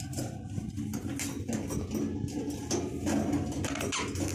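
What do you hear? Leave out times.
Several budgerigars chirping and chattering in short, scattered calls.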